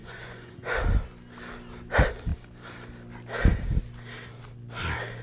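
A vehicle engine running steadily at idle, with about five short, noisy breaths close to the microphone spaced a second or so apart.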